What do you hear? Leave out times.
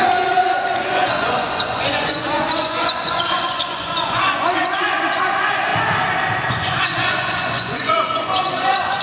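Live court sound of an indoor basketball game: a basketball bouncing on a hardwood court as players dribble, under continuous overlapping calls and chatter from players and bench.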